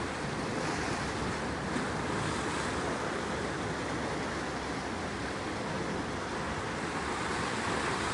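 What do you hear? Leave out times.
Wind blowing across the microphone over the wash of choppy sea water.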